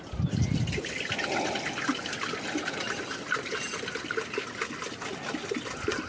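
Liquid poured in a thin steady stream from a plastic jerrycan into a metal cooking pot, trickling and splashing; it starts about half a second in.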